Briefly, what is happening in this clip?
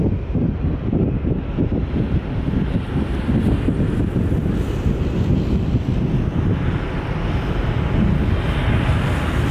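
Embraer KC-390's twin turbofan engines at takeoff power, a steady jet noise that slowly fades as the aircraft climbs away, heavily buffeted by wind on the microphone.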